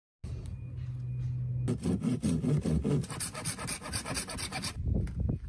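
Hand saw cutting through white PVC pipe with quick, even back-and-forth strokes, from about two seconds in. Near the end the sawing gives way to a few sharp knocks of the plastic pipe being handled.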